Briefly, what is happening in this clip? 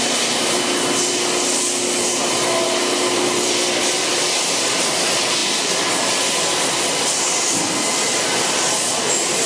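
Haas VF-2 vertical machining center running a job behind its enclosure doors: a steady hiss of flood coolant spraying over the work.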